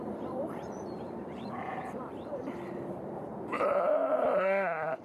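Ewe in a difficult first labour bleating loudly, one long quavering cry of distress about three and a half seconds in.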